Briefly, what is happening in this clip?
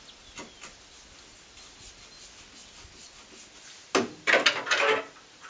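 A car headlight unit being worked into its mount by hand: a few light clicks.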